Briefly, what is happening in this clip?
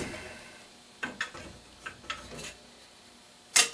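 Knocks and clatter of objects being handled and moved about.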